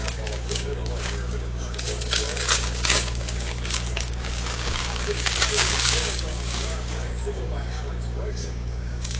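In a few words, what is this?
card pack wrapper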